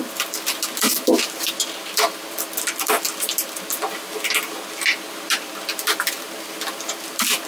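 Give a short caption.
Flexible ribbed plastic exhaust hose crinkling and clicking in irregular snaps as it is worked onto the laser's exhaust port and clamped, over a faint steady hum.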